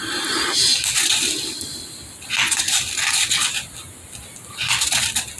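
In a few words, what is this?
pencil scratching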